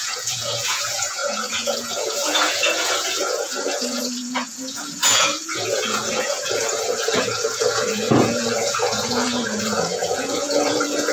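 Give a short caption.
Chicken pieces frying in hot oil in a nonstick pan: a steady sizzle.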